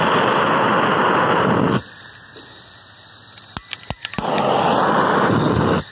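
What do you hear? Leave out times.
Gas torch flame hissing steadily after a couple of clicks as it lights.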